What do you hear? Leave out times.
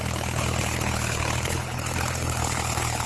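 Mahindra 275 DI TU XP Plus tractor's three-cylinder diesel engine running steadily under load as it pulls a cultivator through a flooded paddy field.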